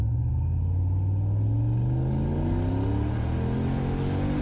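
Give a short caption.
Turbocharged LS V8 in a Chevrolet C10 pulling hard under acceleration, heard from inside the cab with the windows down.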